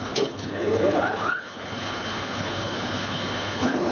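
Metal lathe switched on with a click, its motor and spindle whining up to speed over about a second, then running steadily with a high whine.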